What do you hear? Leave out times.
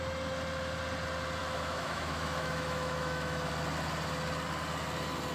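Same Tiger 100's turbocharged five-cylinder diesel running steadily under load while driving a Feraboli Extreme 265 round baler baling straw, with a steady whine over the engine note.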